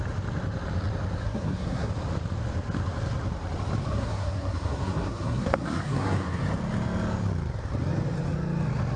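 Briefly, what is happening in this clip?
Honda Africa Twin's parallel-twin engine running as the bike is ridden over a gravel forest track.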